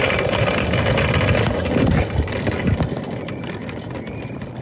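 Hoverboard go-kart's small hard wheels rolling over rough asphalt: a dense rattling road rumble that fades away over the first three seconds as the kart slows to a stop.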